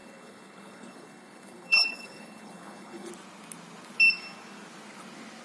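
The game's buzzer gives two short high beeps, about two seconds apart. Each beep signals a wrong answer, a hand placed over the wrong sensor.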